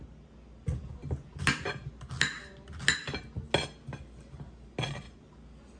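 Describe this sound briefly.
Kitchen knife cutting ripe pineapple flesh and knocking against a ceramic plate: about ten sharp clinks and knocks at an irregular pace. Pineapple chunks are dropped into a glass blender jar.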